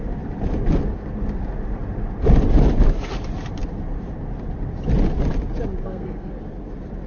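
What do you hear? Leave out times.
Steady road and engine rumble of a moving car.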